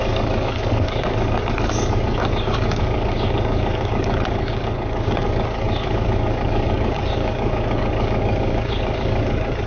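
Volkswagen Golf 5 engine idling steadily, heard from inside the cabin. Over it come a few short sharp clicks of the ELM327 diagnostic plug being handled and pushed into the OBD socket under the dashboard, the loudest about four seconds in.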